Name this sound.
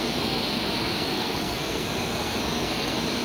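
train station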